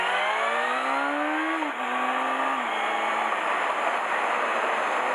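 Honda Hornet 250 motorcycle's inline-four engine revving up under acceleration, its pitch rising steadily, then dropping sharply about one and a half seconds in. The lower note holds for a moment before the engine fades into a steady rush of wind and road noise.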